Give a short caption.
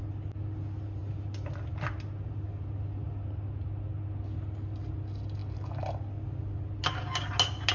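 Electric kettle heating with a steady low rumble, while a paper coffee sachet is torn and shaken into a ceramic mug with light rustling and clicks.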